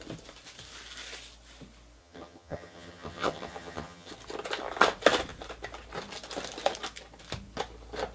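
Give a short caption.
Hands opening a 2019 Panini Prizm Draft Picks baseball card box: plastic shrink wrap crinkling and tearing, foil card packs rustling, and cardboard boxes tapping and sliding on the table, in irregular bursts.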